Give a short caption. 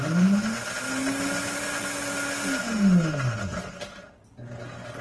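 Vevor Professional 68 oz blender crushing ice on its crushed-ice preset, with its sound-dampening enclosure closed.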